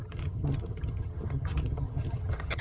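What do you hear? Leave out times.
Mountain bike rattling and clattering over a rough dirt singletrack descent, heard from a camera mounted on the bike, with steady wind rumble on the microphone and frequent sharp knocks from the trail.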